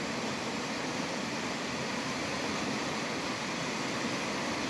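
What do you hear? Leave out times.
A stream's flowing water, a steady even noise with no break.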